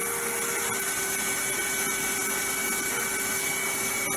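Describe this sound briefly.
CNC milling machine's end mill cutting steel vise jaws under flood coolant: a steady cutting tone over the hiss of coolant spray and flying chips.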